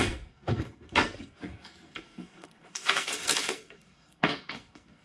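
Wooden shipping crate being pried open with a hammer: a series of sharp knocks and clatters of the tool against the wood and the slatted lid, with a longer scraping creak about two and a half seconds in.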